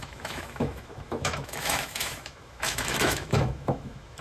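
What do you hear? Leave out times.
Kitchen knife slicing green chili peppers on a wooden cutting board.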